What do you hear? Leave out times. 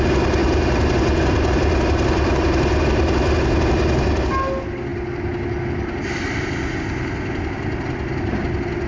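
British Rail Class 31 diesel locomotive's English Electric engine running with a steady droning note.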